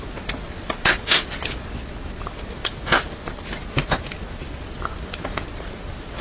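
Hands tapping and clapping together in a few sharp clicks over a steady background hiss: two close together about half a second in, a third about two and a half seconds in, and fainter ticks between.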